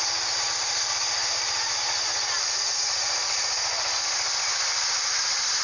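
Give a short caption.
Sawmill band saw running steadily as its narrow blade cuts lengthwise through a rain tree slab fed along the table, a steady high-pitched hiss of blade and sawdust.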